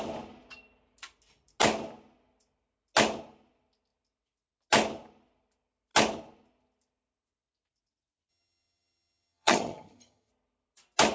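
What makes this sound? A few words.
pistol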